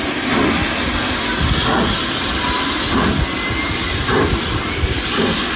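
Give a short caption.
GWR Castle-class 4-6-0 steam locomotive 7029 Clun Castle pulling away with a train: a steady hiss of steam that grows louder.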